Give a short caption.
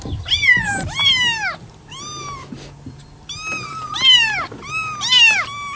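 Persian kittens mewing over and over.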